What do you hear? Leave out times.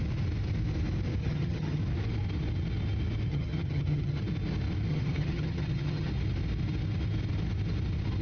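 Steady, loud cabin noise inside a Boeing 777-300ER on final approach: the drone of its GE90 engines and the rush of air, heaviest in the low range, with a faint steady whine above it.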